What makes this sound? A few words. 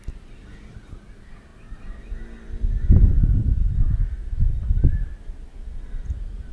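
crow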